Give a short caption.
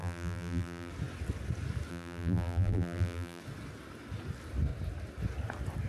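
Wind buffeting the microphone in uneven low gusts.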